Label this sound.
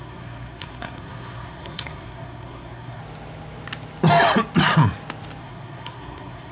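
cough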